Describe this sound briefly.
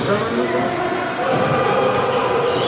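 A basketball bouncing on a hardwood court during live play, with voices from players and spectators carrying through the hall.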